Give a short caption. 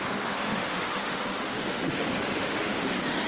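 Creek water rushing steadily over rock cascades in a small waterfall.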